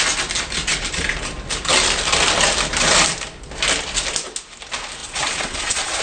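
Gift wrapping paper crinkling and rustling as a present is unwrapped, in uneven bursts with short pauses.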